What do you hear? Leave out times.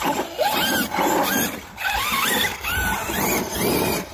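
Several large brushless electric RC cars driving on a dirt jump track: motors whining up and down in pitch as they accelerate and rev, with tyres scrabbling on the dirt and repeated sharp knocks from landings and hits.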